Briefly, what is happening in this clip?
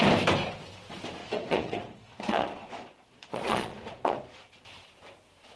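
Irregular clunks, knocks and rattles of metal seat brackets and a car's rear seat being handled and fitted against the bare-metal floor of the car body, with a couple of short pauses.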